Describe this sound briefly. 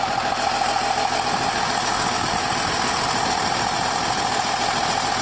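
Caterpillar 938H wheel loader's C6.6 diesel engine running steadily, heard close up in the open engine bay, with a steady whine over the engine note.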